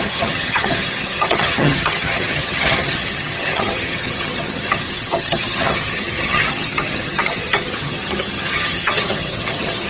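Pork and chicken pieces sizzling in a stainless steel pan as they are stirred and turned with a spatula, the utensil clicking and scraping against the pan many times. The meat is being sautéed.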